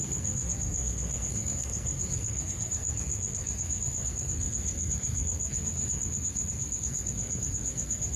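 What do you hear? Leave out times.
Crickets trilling steadily in one high, fast-pulsing note, over a faint low rumble of background noise.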